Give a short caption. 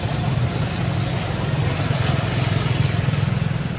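Steady low hum with a faint hiss above it, unchanging throughout.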